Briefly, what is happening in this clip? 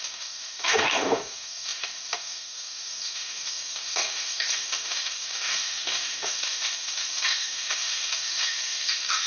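Spaghetti frying in a pan with a steady sizzle. Over it come sharp clicks and knocks.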